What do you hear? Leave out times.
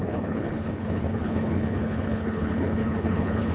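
A fishing trawler's engine running with a steady low drone, under wind and water noise.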